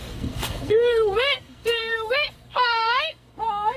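Cheerleaders chanting a cheer in short, rhythmic, high-pitched shouted phrases. Two sharp percussive hits come in the first second, before the chanting starts.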